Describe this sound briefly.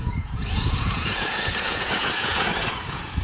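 Traxxas Slash 4x4 brushless RC truck driving over gravel.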